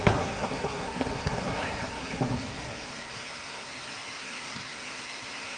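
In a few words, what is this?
thunderstorm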